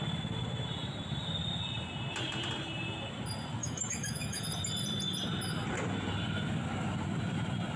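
Night street traffic: motorcycles, scooters and cars passing at low speed with a steady engine rumble. A thin, high squeal runs through the first few seconds, and a couple of sharp clicks and some chirpy high tones come near the middle.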